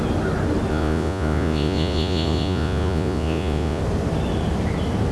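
Wild birds chirping in short, down-slurred notes, with a quick run of about five clicking notes about one and a half seconds in, over a steady low background rumble.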